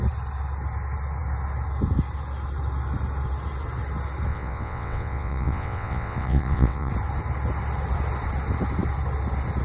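Combine harvester and tractor with grain cart running while harvesting corn: a steady low machinery rumble, with a few brief low thumps.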